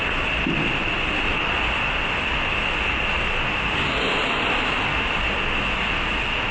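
Steady rushing background noise throughout, with a faint metallic click and a short low knock about half a second in as steel punches are handled in a rotary tablet press turret.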